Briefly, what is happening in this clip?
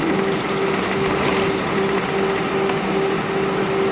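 Cabin noise of an Airbus A320-232 taxiing, its IAE V2500 engines at idle.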